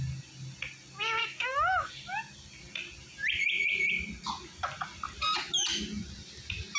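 Indian ringneck parakeets chirping and squawking in short, pitched, gliding calls, with a quick run of repeated notes about three and a half seconds in and the loudest sharp squawk about five and a half seconds in.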